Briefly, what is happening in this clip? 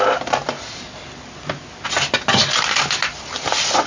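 Clear plastic packaging crinkling in irregular bursts as a paper-craft kit's wrapping and bagged parts are unwrapped and handled.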